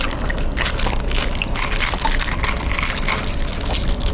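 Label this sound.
straw wrapper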